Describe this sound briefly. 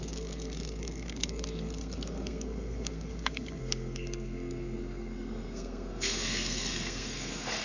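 Large steel pot of water boiling on a gas stove.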